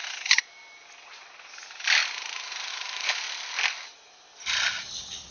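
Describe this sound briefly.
Superb lyrebird mimicking man-made sounds: fast runs of sharp clicks like camera shutters and motor drives, and steady buzzing stretches like a chainsaw or power tool, with a few arching whistled notes between them.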